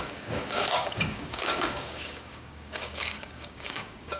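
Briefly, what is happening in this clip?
Plastic cling film crinkling and crackling as it is stretched over a glass mixing bowl and pressed onto its rim. The sound is a quiet, irregular series of sharp crackles.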